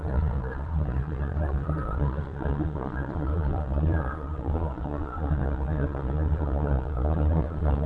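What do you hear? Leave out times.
Road vehicle driving: a steady, uneven low rumble of engine and road noise.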